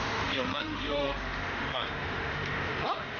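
Outdoor street noise: a steady low rumble of road traffic, with faint voices in the background.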